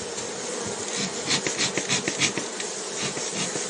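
Honeybees buzzing over an open hive, a steady hum from an aggressive, defensive colony. A few light ticks sound about a second in.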